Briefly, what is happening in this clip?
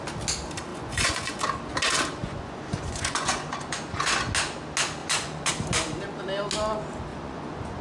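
Farrier's hand tools on the nails of a newly shod horse hoof: a run of sharp metallic taps and snaps as the protruding nail ends are cut off and clenched over.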